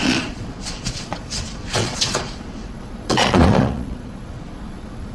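A few soft, short scuffs and rustles, then a door shutting with a thud about three and a half seconds in.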